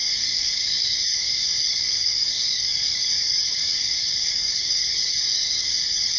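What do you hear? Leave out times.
Steady night chorus of crickets and other insects, a continuous high-pitched trilling, with one faint call pulsing at a regular beat through it.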